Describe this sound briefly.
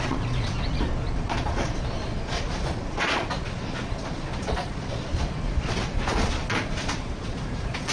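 Irregular crinkles and sharp clicks of plastic packaging being handled and pulled off a new e-bike frame, about a dozen scattered snaps.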